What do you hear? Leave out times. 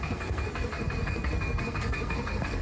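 Single-cylinder diesel engine of a walk-behind hand tractor running steadily at one speed with an even, rapid pulse, powering a rope hoist that lifts buckets of concrete up to the roof.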